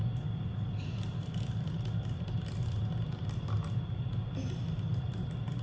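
A plastic straw stirring sugar into lemonade in a plastic cup, ticking lightly and irregularly against the cup's sides, over a steady low hum.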